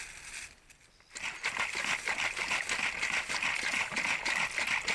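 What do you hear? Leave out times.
Liquid sloshing in a plastic bottle of cooking oil and raw eggs shaken hard by hand, in rapid strokes, to emulsify the oil with the egg.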